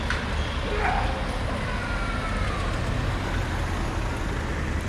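Street ambience with a steady low rumble of traffic, as a small white delivery van drives past close by.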